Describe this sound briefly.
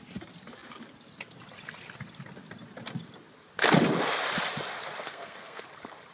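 A German shorthaired pointer landing in a pond after a dock dive.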